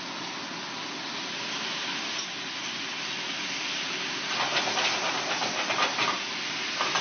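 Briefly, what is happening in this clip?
Butter sauce sizzling and bubbling in a small wok over a gas burner, a steady hiss. A wooden spatula stirs and scrapes the pan in several short spells.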